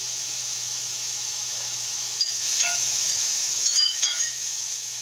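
Broccoli sizzling steadily in a hot kadai with freshly squeezed lemon juice, while a metal spoon stirring it strikes the pan about five times in the second half, each knock ringing briefly.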